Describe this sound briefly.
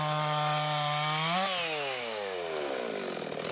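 Husqvarna two-stroke chainsaw bucking logs into rounds. The engine pulls down to a lower, steady pitch under load in each of about five cuts and revs back up in between.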